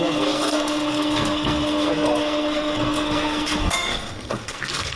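A steady mechanical hum with a grinding edge for about four seconds. It cuts off with one loud metallic clank that rings briefly, as metal parts are worked loose under a car's stripped front end.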